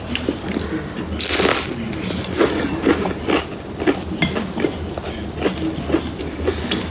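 Someone biting into a crisp fried egg roll (lumpia), with one louder crunch about one and a half seconds in, then chewing with small crackly crunches.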